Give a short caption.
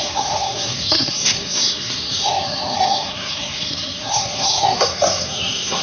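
Backyard hens clucking in short repeated bouts.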